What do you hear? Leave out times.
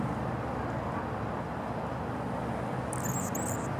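Bird sounds from three species in turn over a steady background rush.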